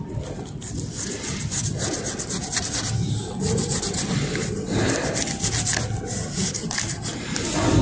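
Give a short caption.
Glue being spread by hand over a sheet of A4 paper: faint, uneven rubbing and rustling of the paper in many quick, scratchy strokes.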